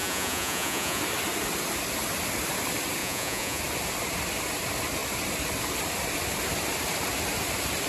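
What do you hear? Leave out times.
Creek water pouring down a small waterfall over rocks, making a steady, unbroken rushing noise.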